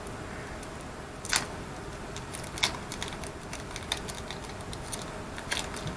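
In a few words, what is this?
paper handling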